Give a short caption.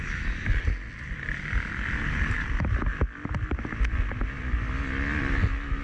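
Motocross dirt bike engine running hard during a race, heard through an onboard camera, with heavy wind buffeting on the microphone.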